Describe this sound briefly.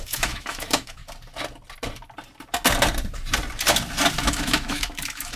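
Plastic packaging handled by hand: a steady run of small clicks, taps and crinkles as a plastic accessory is worked free.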